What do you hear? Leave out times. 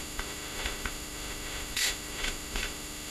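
Socket and extension bar turned by hand to wind a long crankcase bolt out of a motorcycle engine's aluminium crankcase: irregular light metallic ticks and clicks.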